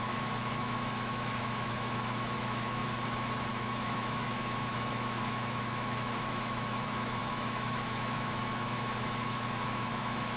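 Oxygen-fuel lampworking torch burning with a steady hiss, over a constant low hum and a thin steady tone.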